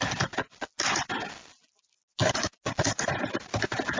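Computer keyboard typing in quick runs of keystrokes, with a short break about two seconds in.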